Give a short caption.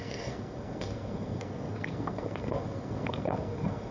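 Ice cubes clinking in a glass of iced tea as it is lifted and drunk, with scattered small clicks and knocks of glass and ice.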